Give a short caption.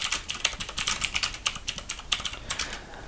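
Typing on a computer keyboard: quick runs of key clicks broken by short pauses, as a line of text is typed.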